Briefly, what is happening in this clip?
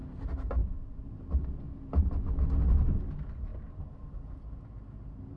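2023 Nissan Frontier PRO-4X's 3.8-litre V6 and drivetrain crawling over rough off-road ground in four-wheel-drive low, with several sharp knocks as the truck bounces over the terrain.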